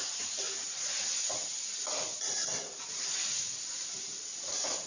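A spoon stirring and scraping in a metal pan, knocking against its side several times: once at the start, twice about two seconds in and again near the end. A steady hiss of the masala frying runs underneath.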